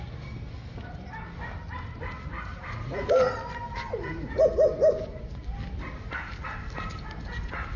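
Dog barking: one loud bark about three seconds in, then three quick barks in a row a second and a half later.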